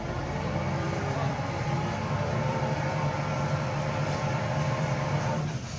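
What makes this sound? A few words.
machine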